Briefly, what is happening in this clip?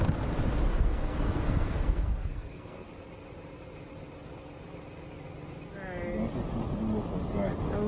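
A car driving along a road, heard as heavy wind and road noise with a steady low hum.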